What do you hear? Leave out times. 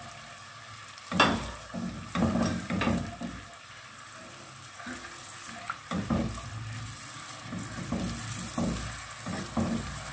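Chopped onions starting to fry in hot oil in an aluminium pot.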